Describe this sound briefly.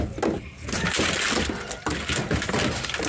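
A cast net full of fish being handled and picked apart by hand: the mesh rustling and scraping.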